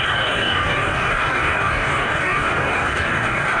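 Steady street traffic noise from motorcycles and cars, an even rush with no single sound standing out.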